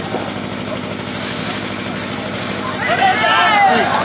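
Kabaddi spectators' voices under a steady low hum, the shouting swelling and getting louder about three seconds in as a raider is tackled.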